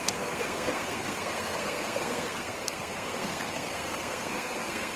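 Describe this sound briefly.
Mountain stream running over rocks: a steady rush of water.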